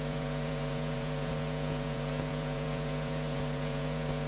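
Steady electrical mains hum from a microphone and sound system: several constant tones under an even layer of hiss, with no change in level.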